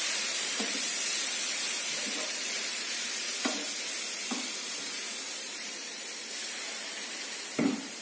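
Freshly added water sizzling and hissing in a hot non-stick pan of fried grated carrot, dying down gradually as it boils off. A wooden spatula stirs and knocks against the pan about six times, the loudest knock near the end.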